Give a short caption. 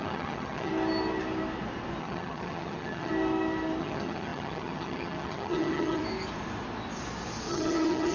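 NJ Transit commuter train's multi-tone air horn sounding the grade-crossing signal.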